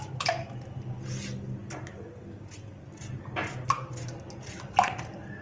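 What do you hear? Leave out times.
Knife cutting a raw potato held in the hand, the diced pieces dropping into a pot of water with irregular small plops and splashes, over a faint steady hum.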